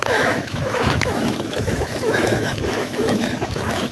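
Bicycle being ridden on a paved path on nearly flat tyres: a steady rolling and rustling noise with scattered sharp knocks and rattles, the clearest near the start and about a second in.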